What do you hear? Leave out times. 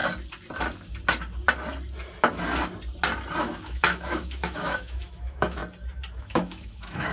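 Porcupines chewing and crunching hard food.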